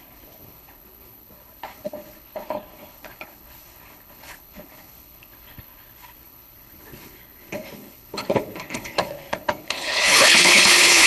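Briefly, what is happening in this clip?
Scattered knocks and clinks of metal parts being handled inside a snow blower's impeller housing.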